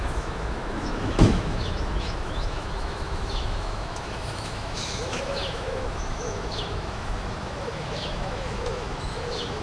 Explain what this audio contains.
Soundscapes > Urban
20250312 JardinsMontbauBusStop Birds Cars Calm
Montbau, Calm, Birds, Jardins, Bus, Stop, Cars